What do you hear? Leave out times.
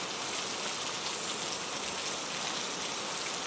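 Heavy rain falling steadily: an even hiss, with a couple of slightly louder single drop hits.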